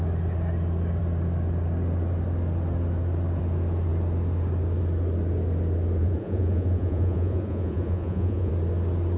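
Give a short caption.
Cabin drone of a Jabiru J160-D light aircraft in cruise: its four-cylinder engine and propeller running steadily with a deep hum, heard from inside the cockpit.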